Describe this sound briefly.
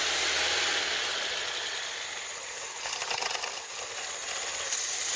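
Freshly rebuilt 2.0-litre Ford Pinto four-cylinder engine running on its automatic choke and being revved.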